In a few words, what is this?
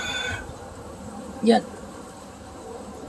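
buzz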